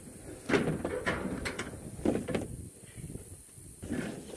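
Ascend H12 kayak being slid off a pickup's tailgate and set down on the ground: a series of dull knocks and scrapes of the plastic hull and motor rig, about half a dozen spread over the few seconds.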